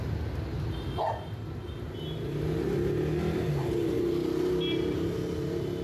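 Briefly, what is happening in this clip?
Road traffic of cars and motorcycles passing slowly, a steady engine rumble.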